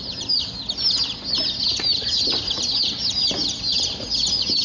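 A boxful of baby chicks peeping nonstop: many short, high, falling cheeps overlapping into a steady chorus.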